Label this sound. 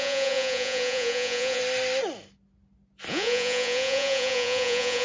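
die grinder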